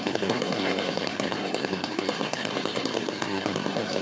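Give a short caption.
Two-stroke chainsaw cutting through a conifer trunk under load, making the felling cut behind the notch.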